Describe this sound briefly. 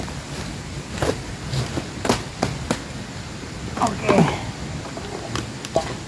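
Handling noise from a plastic sheet and a plastic bag: scattered sharp clicks and knocks with light crinkling as the sheet is spread on the ground and cooking things are taken out of the bag and set down.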